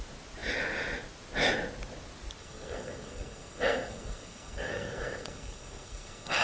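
A person's breathing: several short, soft breaths, with a louder, longer one near the end.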